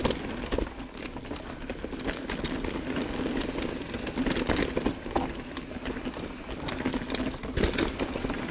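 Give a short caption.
Mountain bike riding down a dirt trail: tyres rolling over dirt and dry leaves, with many small knocks and rattles from the bike over bumps.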